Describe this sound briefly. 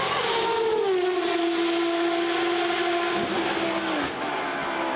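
Racing car engines at high revs on track.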